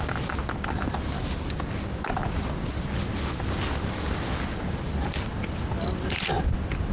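Handling noise from a handheld camera: scattered small clicks and knocks over a low, faint rumble.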